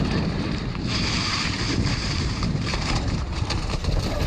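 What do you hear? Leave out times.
Mountain bike ridden fast over wet gravel and a muddy trail: wind buffeting the camera microphone, tyres hissing and splashing through wet ground, with scattered knocks and rattles from the bike.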